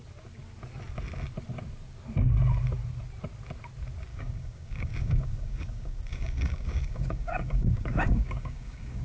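A Feva sailing dinghy under way, with a steady low rumble of wind and water. A sudden loud thump comes about two seconds in, and a few lighter knocks follow later as the crew shift about the boat.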